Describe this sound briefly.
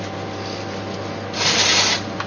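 Aerosol cleaner sprayed onto the oil-soaked transmission case of a Toyota Land Cruiser 40 to wash off leaked transmission oil.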